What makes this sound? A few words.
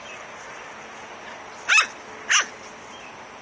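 dog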